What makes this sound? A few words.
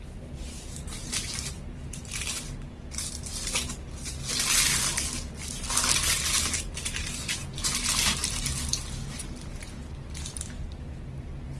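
paper wrapper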